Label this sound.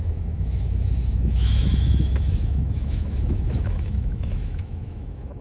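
car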